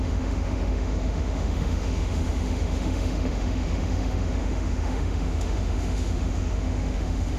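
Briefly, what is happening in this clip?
A large engine running steadily with a constant low drone.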